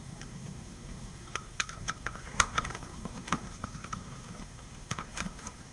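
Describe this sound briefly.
Scattered small plastic clicks and taps as a hair straightener's plastic housing is pried apart with small screwdrivers.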